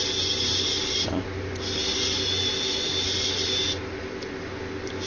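Motor of a Zimmer orthopaedic surgical drill, freed after being stuck, running in short high-pitched whirring spins: it stops briefly about a second in, runs again for about two seconds, stops for about a second, then starts again near the end. The motor turning freely shows the repair has worked.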